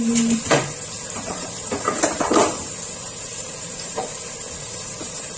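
Diced chicken and green chillies frying in a pan, a faint steady sizzle, with a few sharp clinks of kitchen utensils, the loudest about two seconds in.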